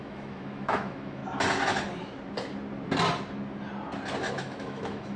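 Pots, pans and utensils being handled on a kitchen stovetop: several sharp knocks and short clatters, the loudest about one and three seconds in, over a steady low hum.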